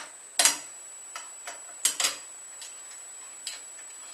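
Scattered light metallic clicks and knocks as the tang screw is started by hand into a muzzle-loading gun and the gun is handled. The loudest knock comes just over half a second in, with two more close together around two seconds in, over a faint steady high whine.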